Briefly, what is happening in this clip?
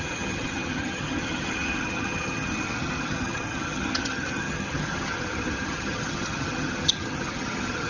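Continuous band sealer running: a steady hum of its motor and fan with a few faint steady tones.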